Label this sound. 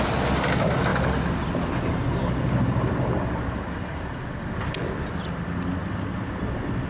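airplane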